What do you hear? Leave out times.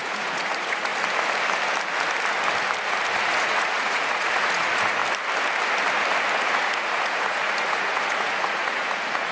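Stadium crowd applauding.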